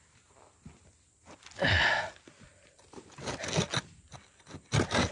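Dry fallen leaves, twigs and pine needles on the forest floor rustling and crunching as they are disturbed: one loud rustle about two seconds in, then scattered crackles.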